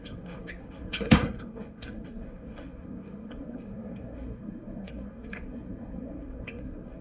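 A kitchen knife set down with one sharp clack on a wooden cutting board about one and a half seconds in, then the small, irregular crunches of a piece of raw jalapeño pepper being chewed, over a steady low hum.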